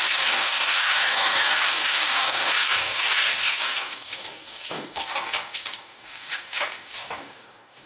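Garden hose spraying water over a car bumper to rinse it off during sanding; the spray hiss stops about four seconds in. Then a few light knocks and clatters as the bumper is handled.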